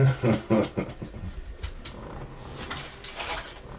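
Thin plastic penny sleeve crinkling and rustling as a trading card is slid into it. Near the start there are three short, louder low vocal sounds.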